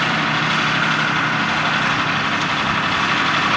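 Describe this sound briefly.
John Deere 6R 215 tractor's six-cylinder diesel engine running under load while pulling a Kverneland five-furrow plough through stubble, growing steadily louder as the tractor approaches.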